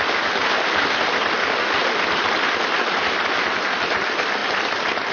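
Studio audience applauding, a steady wash of clapping that thins out near the end.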